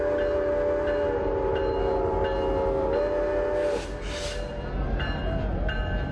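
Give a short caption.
Canadian Pacific Holiday Train's diesel locomotive passing, with a steady low engine rumble and a bell ringing in a fast, even beat.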